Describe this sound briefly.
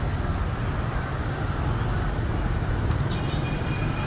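Busy street traffic: bus and car engines with motor scooters passing make a steady low rumble.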